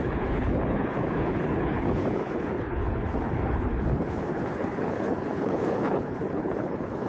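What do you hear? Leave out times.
Boeing 747-400's four turbofan engines at takeoff power as the jumbo lifts off and climbs away, a loud steady roar.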